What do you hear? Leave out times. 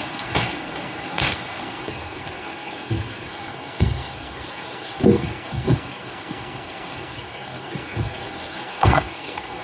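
Insects chirping in short high trills, repeated over and over.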